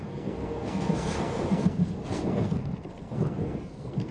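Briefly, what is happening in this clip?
Passenger train running, heard from inside the carriage.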